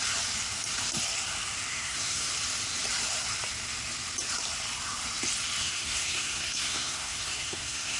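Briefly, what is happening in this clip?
Duck meat pieces sizzling in spice paste in a metal wok, stirred and turned with a metal spatula to coat them in the masala. The sizzle is steady, with a few sharp clicks.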